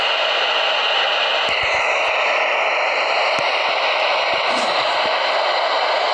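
CB radio receiver hissing with steady static on 27.245 MHz during an 11-metre band opening, with faint warbling tones from distant signals briefly near the start and again near the end.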